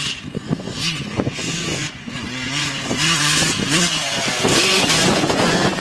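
Yamaha YZ125 two-stroke single-cylinder dirt bike engine revving up and falling back again and again as the rider works through the throttle. It grows louder as the bike comes closer, loudest about five seconds in.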